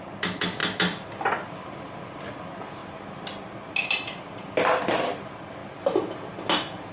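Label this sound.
cooking pot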